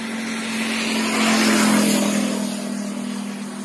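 A vehicle passing on the highway, rising to its loudest about two seconds in and fading away, over a steady low hum.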